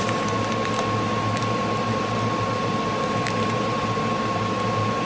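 Steady background hum with a constant high-pitched whine, like a room fan or air conditioner, with a few faint clicks from small plastic bags of diamond painting drills being handled.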